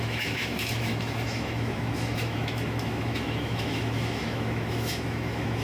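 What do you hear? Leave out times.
Crushed dry Maggi noodles crackling and rustling as a potato patty is pressed and turned in them in a bowl, with light clicks of handling against dishes.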